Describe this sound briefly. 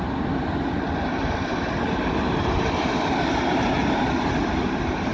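Red DB electric locomotive running light through a station.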